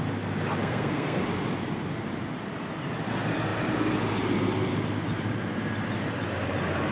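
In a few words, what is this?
truck engines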